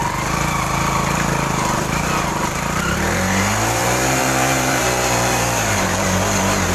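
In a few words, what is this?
motorcycle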